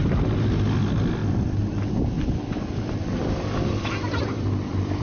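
Engine of a Nissan 4x4 running under load as it climbs a steep, stony dirt track, with a steady low hum and a few clicks of stones.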